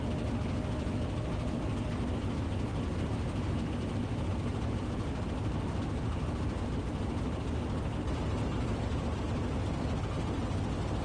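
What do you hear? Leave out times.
Combine harvester cutting standing grain: the steady, loud running of the engine and threshing works, with the header's reel, cutter bar and auger working the crop.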